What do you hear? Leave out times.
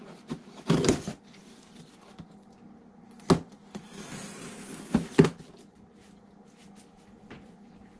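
Taped cardboard shipping box being cut and opened by hand: scattered knocks and taps of the box and hands.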